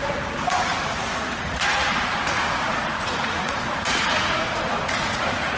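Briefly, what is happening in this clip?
Ice hockey game heard from the stands: rink echo and crowd voices, with sharp knocks of pucks and sticks against the ice and boards, about five scattered through.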